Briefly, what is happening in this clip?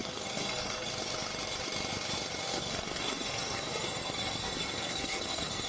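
Mechanical alarm clock ringing steadily and continuously: the hammer rattles rapidly against the bell, giving a dense, high ringing.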